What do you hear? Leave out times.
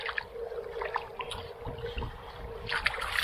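Water sloshing and splashing around a large common carp held by hand in muddy shallows.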